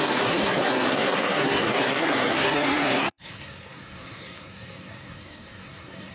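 Woolshed Falls cascade: white water rushing steadily and loudly over rocks. About three seconds in it cuts off abruptly to a much quieter outdoor background with a few faint high chirps.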